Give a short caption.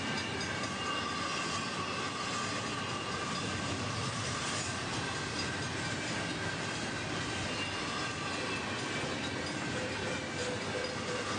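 Union Pacific double-stack intermodal freight cars rolling steadily past, a continuous rumble of wheels on the rails, with the grade-crossing signal bells ringing over it.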